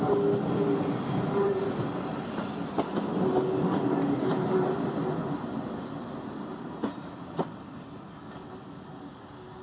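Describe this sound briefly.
Steam-hauled passenger train, led by BR Standard class 4 2-6-4T tank locomotive No. 80080, rolling past with its coach wheels clicking over the rail joints.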